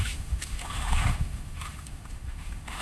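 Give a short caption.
Hands digging and scraping in damp sand and mud, with scattered rustling. A faint, uneven low rumble runs underneath.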